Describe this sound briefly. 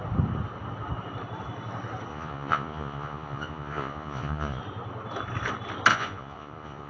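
Baby walker's plastic base and steel tube frame being handled and turned over, giving a few clicks and knocks.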